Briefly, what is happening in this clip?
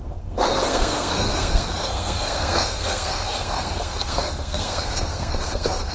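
Compressed-air blow gun hissing as it blows dust out through a scooter's pleated air filter.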